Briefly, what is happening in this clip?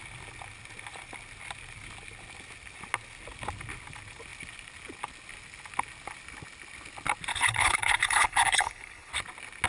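Underwater ambience through a camera's housing: a faint steady hiss with scattered small clicks.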